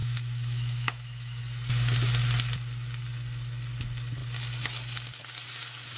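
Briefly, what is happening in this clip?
Garlic, green onion and julienned vegetables sizzling in oil in a frying pan, the sizzle surging several times as ingredients go in, with a few sharp taps of a utensil on the pan. Under it a steady low hum from the induction cooktop cuts out and back in several times.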